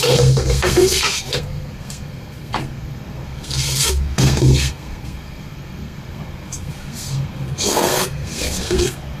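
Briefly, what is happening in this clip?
A clear plastic ruler and a red pen rubbing and scraping over pattern paper on a table as lines are ruled, in several short bursts.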